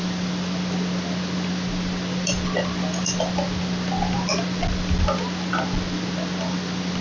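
Computer keyboard typing: a scattering of key clicks from about a third of the way in to three quarters through, over a steady low electrical hum.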